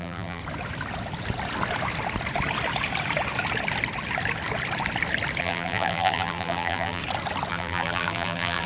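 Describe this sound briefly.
Shallow water running over pavement and down a narrow grassy channel.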